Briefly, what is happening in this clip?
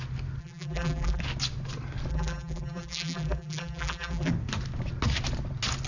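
Water splashing and trickling as a hooked sheepshead is hauled up from the water.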